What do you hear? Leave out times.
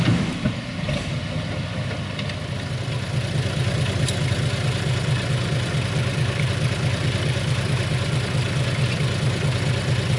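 SAME Laser 110 tractor's diesel engine running steadily at low revs, with an even pulsing beat.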